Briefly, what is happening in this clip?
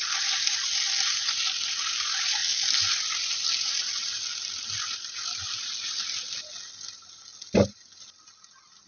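Shredded chicken and masala sizzling in a non-stick frying pan while a spatula stirs and scrapes it against the pan, with scattered clicks and scrapes.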